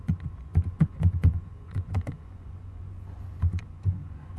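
Typing on a computer keyboard: irregular key clicks in short flurries, with a pause of about a second midway, over a low steady hum.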